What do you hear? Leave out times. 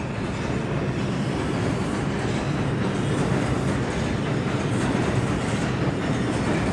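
Subway train running along the track.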